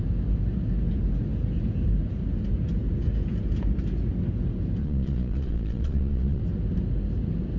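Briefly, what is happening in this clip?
Steady jet airliner cabin noise on the descent: an even rumble of engines and airflow, with a faint steady hum underneath and a few light ticks.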